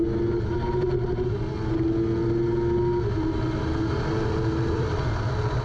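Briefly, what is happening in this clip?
Kawasaki ZX-6R 636's inline-four engine at high revs under hard acceleration, its note stepping in pitch a few times as it pulls through the gears, with heavy wind buffeting on the microphone.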